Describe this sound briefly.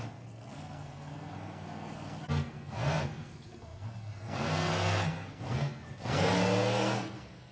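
Monster truck engine revving hard in repeated bursts, its pitch climbing and dropping with each blip of the throttle.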